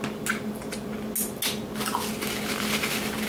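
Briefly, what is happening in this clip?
A person chewing and biting into buffalo chicken wings, with scattered sharp wet mouth clicks and smacks. A faint steady hum runs underneath.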